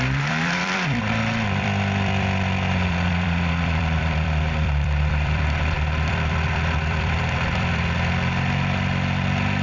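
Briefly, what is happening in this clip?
An engine running steadily and loudly.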